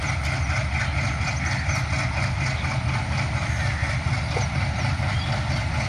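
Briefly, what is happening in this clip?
Diesel-electric locomotive's engine running with a steady low rumble as it slowly approaches at the head of a loaded oil tank-wagon freight train.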